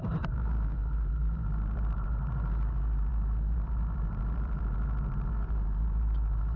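Dive boat under way: its engine running loudly and steadily, with water rushing along the hull. A couple of sharp knocks right at the start.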